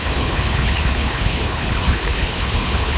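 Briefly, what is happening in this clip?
Steady noise inside a moving car in heavy rain: rain on the windshield and tyres hissing through water on a flooded road, over a low rumble of the car.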